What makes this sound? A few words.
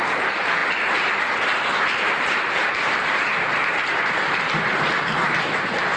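applause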